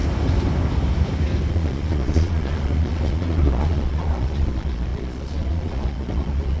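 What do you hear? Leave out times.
Running noise of a Hankyu train heard from inside the car: a steady low rumble of wheels on the rails.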